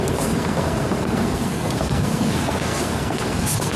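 Audience applauding: an even patter of clapping with scattered sharper individual claps.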